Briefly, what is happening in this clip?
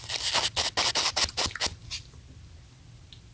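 Makeup brush rubbing and dabbing close against a phone's camera and microphone.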